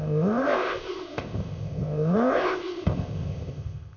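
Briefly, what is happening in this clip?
Kawasaki ZX-25R's inline four-cylinder engine through a Termignoni long slip-on exhaust.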